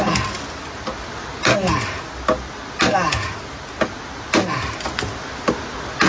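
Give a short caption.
A length of bamboo being chopped with a blade.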